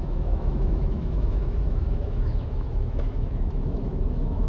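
City street ambience: a steady low rumble of traffic noise with no distinct events.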